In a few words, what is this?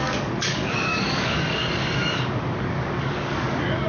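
pneumatic clipper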